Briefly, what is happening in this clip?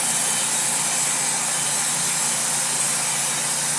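Wood-Mizer LT40 portable band sawmill cutting along a Douglas fir piling: the band blade working through the wood over the mill's engine, steady throughout.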